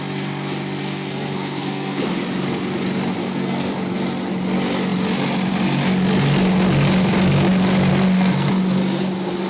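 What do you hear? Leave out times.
Electric mortar sprayer machine running: a steady motor hum from the mixer and pump drive.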